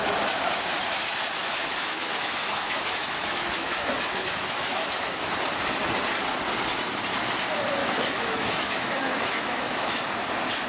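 Autobase WF-51 rollover car wash machine running, its rotating side and top brushes scrubbing a car amid water spray: a steady, dense rushing noise.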